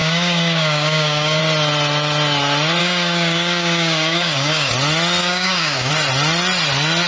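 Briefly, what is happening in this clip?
Stihl MS 660 two-stroke chainsaw under full throttle, cutting through a felled trembesi log.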